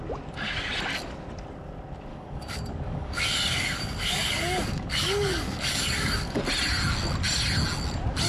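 Fishing reel's drag ratcheting in repeated short bursts, roughly once a second after a couple of earlier ones, as a hooked fish yanks the rod and pulls line off the reel.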